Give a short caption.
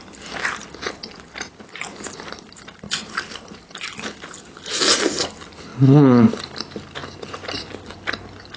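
Close-miked chewing and biting of pan-fried rice rolls (cheung fun): soft, wet mouth clicks and smacks one after another.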